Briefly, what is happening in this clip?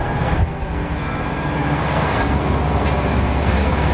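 Boat's engine running steadily as the vessel cruises at sea, with the rush of water and wind past the hull.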